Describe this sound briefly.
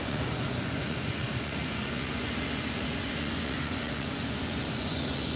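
Caterpillar diesel engine of a ZCU-20 diesel locomotive running steadily at close range while the locomotive stands coupled to coaches, a high whine riding over its rumble.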